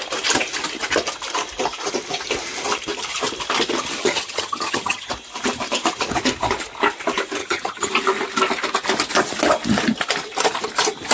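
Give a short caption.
Black piglets feeding, with a dense, irregular run of wet smacking and chewing noises and an occasional grunt.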